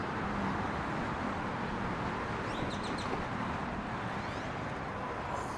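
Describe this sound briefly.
Steady outdoor traffic noise around a roadside parking lot.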